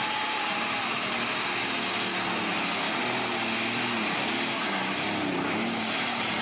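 Super Stock pulling tractor's turbocharged diesel engine running flat out under full load as it drags the sled. It makes a loud, unbroken engine noise with a high, steady turbo whistle on top.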